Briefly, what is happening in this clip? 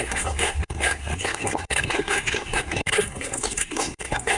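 Close-miked chewing and mouth sounds of a person eating rice and curry by hand, a steady run of many small clicks and smacks, along with fingers working the rice on the plate.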